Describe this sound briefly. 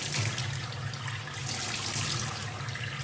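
Tap water running into a stainless steel sink, splashing as a baby chimpanzee holds its hands in the stream; the splashing swells louder now and then.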